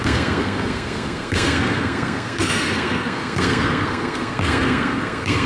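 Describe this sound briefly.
Basketball dribbled on a hardwood gym floor.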